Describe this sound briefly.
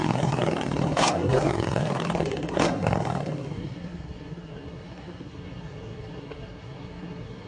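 2017 Harley-Davidson Road Glide Special's Milwaukee-Eight V-twin engine under way, its pitch falling and changing as the bike slows, with a few sharp loud bursts.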